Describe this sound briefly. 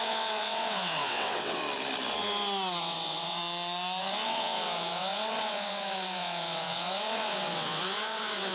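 Gas chainsaw ripping lengthwise through a birch log to square it, the engine running hard under cutting load.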